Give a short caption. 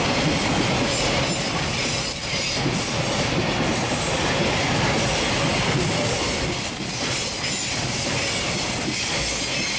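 An EF210 electric locomotive and a long rake of container wagons passing close by, a steady heavy rumble and clatter of wheels on the rails.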